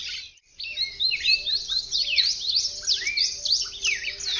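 Many birds chirping and calling together, short quick chirps overlapping densely. A faint steady low hum runs underneath, and the sound cuts out briefly about half a second in.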